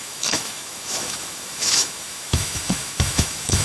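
Handling noise of a sheet of notebook paper being held up and moved close to the microphone: a sharp click about half a second in, then a quick run of soft knocks and rustles in the second half.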